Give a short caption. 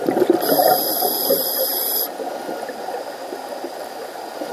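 Scuba diver breathing through a regulator underwater.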